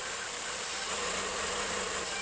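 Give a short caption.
Band sawmill running, its blade cutting through wooden slabs as they are fed through.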